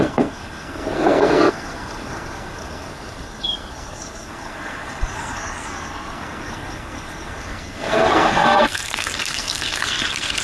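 Water poured into a well of flour, splashing and trickling from about eight seconds in. Earlier come two sharp wooden knocks about half a second in and a short scraping rustle, as a small wooden bowl is worked over the flour in a larger wooden bowl.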